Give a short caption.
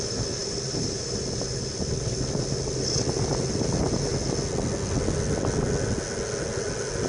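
Wind rushing over a bike-mounted camera's microphone, mixed with tyre noise on asphalt, during a fast road-bike descent; it grows louder as the speed rises.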